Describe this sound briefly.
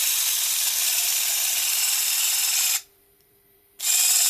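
Small N20 geared DC motor running on 5 volts and driving a 3D-printed micro linear actuator, a steady high whir as the rod moves.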